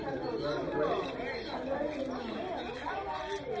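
Overlapping chatter of many children's voices talking at once at their lab tables.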